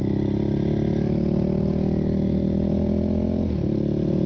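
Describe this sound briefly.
A sport quad's engine running under hard acceleration. The revs climb steadily and drop back sharply a few times as the rider shifts up through the gears.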